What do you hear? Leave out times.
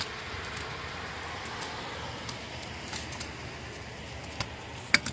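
Small two-wheel kick scooter rolling over skatepark concrete under a steady hiss, with scattered sharp clacks.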